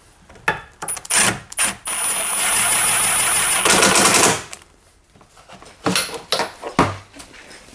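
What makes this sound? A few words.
impact driver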